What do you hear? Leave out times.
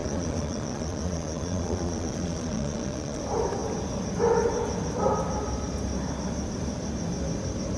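Crickets chirring steadily in one high, even drone, with brief louder calls in small clusters.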